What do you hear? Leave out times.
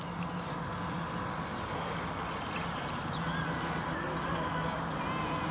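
Steady low hum of a small radio-controlled boat's electric drive, growing slowly louder as the boat passes close.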